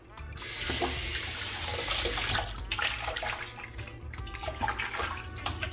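Kitchen tap running into a stainless steel sink of soapy water for about two seconds, then splashing and swishing in the water as a blender jar is washed out.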